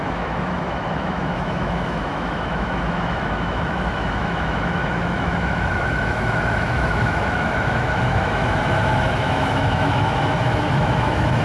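Rinkai Line 70-000 series electric train pulling away from the platform: the motors whine and the wheels rumble, getting gradually louder. From about halfway the whine climbs slowly in pitch as the train gathers speed.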